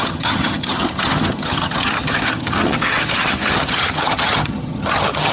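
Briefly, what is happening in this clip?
Serrated bread knife sawing lengthwise through a thick, crunchy baguette crust.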